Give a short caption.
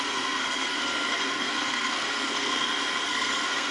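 Drill press running at constant speed with a steady whine while a 7/64-inch bit drills through a metal bracket.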